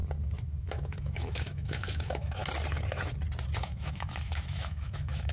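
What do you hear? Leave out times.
Origami paper being folded and creased by hand: a run of small, uneven crackles and rustles as the many-layered paper is pinched and pressed between the fingers.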